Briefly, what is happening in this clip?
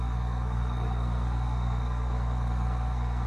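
Tractor engine running steadily at idle, a constant low drone.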